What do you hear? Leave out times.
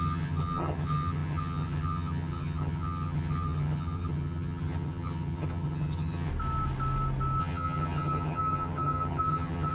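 Skid loader engine running steadily while it carries a boom load.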